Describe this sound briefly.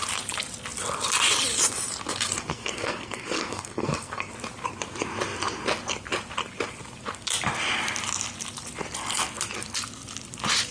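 Close-miked eating of a crispy fried chicken wing: irregular crunchy bites into the breaded skin and chewing, with sharp crackles scattered through.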